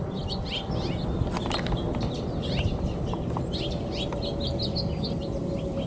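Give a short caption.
Small wild birds chirping and singing, with many short high calls throughout.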